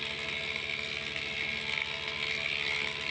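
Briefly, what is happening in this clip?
Belt-driven wood thickness planer running as red meranti boards feed through it. It makes a steady machine whine whose pitch drifts slowly down and back up.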